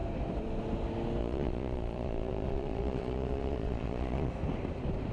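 Honda CBR600RR's inline-four engine running at a steady cruise under heavy wind noise; its pitch climbs slowly for a few seconds as the bike gently accelerates, then holds.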